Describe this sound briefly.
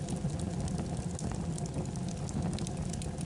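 Dried rice grains rustling and pattering as hands stir and scoop them in a woven bamboo basket, with many small scattered clicks of falling grains. A steady low hum runs underneath.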